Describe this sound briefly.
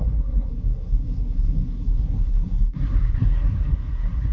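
Deep, steady low rumble.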